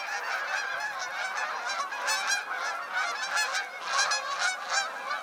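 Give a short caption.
A large flock of Canada geese honking continuously, many calls overlapping, as they take off from water and fly off.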